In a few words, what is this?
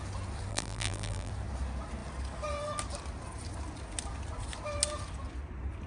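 chicken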